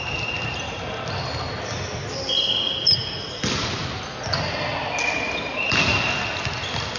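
Indoor volleyball play on a hardwood court: sneakers squeak briefly several times on the floor, and the ball is struck sharply three times in the second half, over a murmur of players' voices.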